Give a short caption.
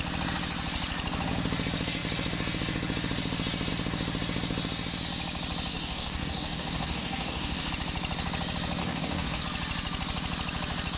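Homemade belt-driven circular bench saw running steadily while its large blade rips jackfruit wood lengthwise into boards. The cutting noise grows louder in several stretches as the plank is pushed through, over a constant hum from the drive.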